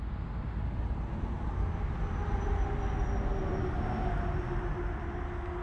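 Loud, steady vehicle rumble with a faint whine that slowly falls in pitch. It cuts off suddenly about five and a half seconds in.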